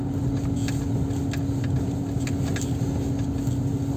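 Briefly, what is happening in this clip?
Steady hum of a car's engine heard from inside the cabin as the car drives slowly, holding one constant tone, with faint scattered clicks and rattles over it.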